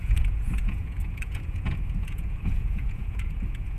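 A car's engine and road noise heard from inside the cabin while driving slowly: a steady low rumble with occasional light clicks.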